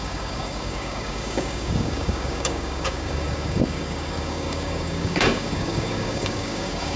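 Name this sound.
car engine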